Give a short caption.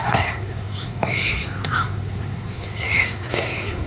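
A person whispering in short, breathy phrases close to the microphone, with a few sharp clicks.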